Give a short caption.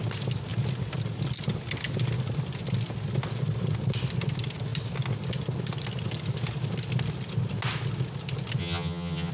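Wood fire crackling in an open fireplace: irregular sharp pops and snaps over a steady low rumble.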